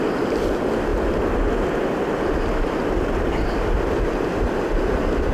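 Fast river water rushing steadily over riffles, with wind buffeting the microphone in an uneven low rumble.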